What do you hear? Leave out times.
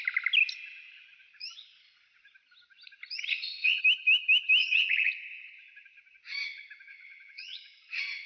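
A songbird singing.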